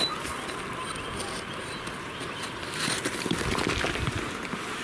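Steel rock pick scraping and chipping at soft sediment, working a fossil loose: a few scrapes near the start, then a cluster of scratches and knocks about three to four seconds in.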